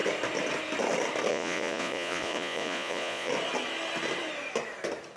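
Electric hand mixer running, its beaters whipping egg whites into meringue in a stainless steel bowl, with scattered clicks. The meringue is at the stiff-peak stage. The mixer winds down and stops near the end.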